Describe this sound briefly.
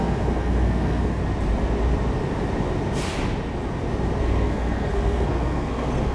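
Washington Metro train at a station platform.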